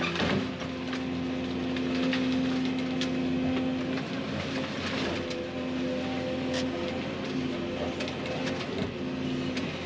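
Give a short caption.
Excavator engine and hydraulics running under load, heard from inside the cab, the engine note rising and falling as the boom and thumb bucket work. Several sharp cracks and snaps as brush and tree limbs are grabbed and broken.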